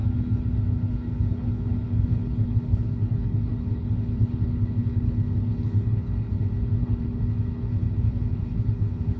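Cabin noise of a Boeing 737-400 climbing after takeoff: the steady drone of its CFM56 turbofan engines, a low rumble with a constant hum.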